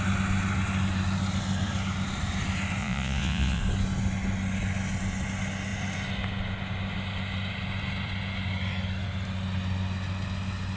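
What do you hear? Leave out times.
Kubota DC70 rice combine harvester's diesel engine running at steady working speed while it cuts and threshes rice. It makes an even, low drone that grows a little fainter as the machine moves off across the field.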